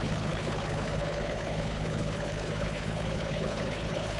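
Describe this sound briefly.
Vehicle engine idling steadily.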